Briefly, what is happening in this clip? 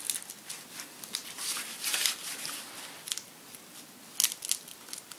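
Spinone dog lying on its back gnawing and chewing at a toy held in its paws: faint scattered crackling, scratchy rustling and sharp clicks.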